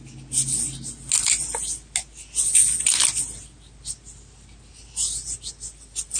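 Cloth rag rubbing and scrubbing on a 1911 pistol barrel. The rustling comes in short strokes, some bunched close together and some with gaps of a second or more, as the barrel is wiped of carbon.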